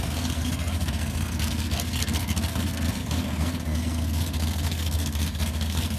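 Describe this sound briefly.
Big-block Chevy V8 in a Monte Carlo drag car idling.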